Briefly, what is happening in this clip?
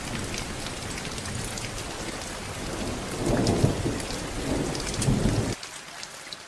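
Steady rain falling.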